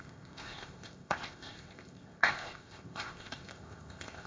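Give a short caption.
A spatula stirring chicken pieces in an aluminium wok, knocking and scraping against the pan at an irregular pace.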